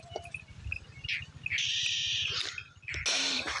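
A cobra hissing defensively as it is handled: one hiss lasting about a second around the middle, then a second, harsher burst of noise shortly before the end.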